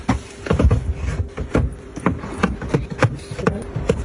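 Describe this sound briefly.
Small paperboard drink cartons being set down and slid into rows on a cabinet shelf: a busy, irregular run of light taps, knocks and scrapes.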